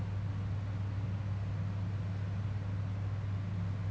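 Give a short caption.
A steady low hum, a constant background drone with a couple of faint ticks.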